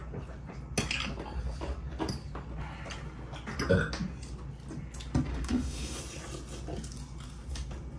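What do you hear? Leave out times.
Forks and spoons clinking and scraping against ceramic plates and a bowl while people eat: irregular light clinks, with a few louder knocks now and then.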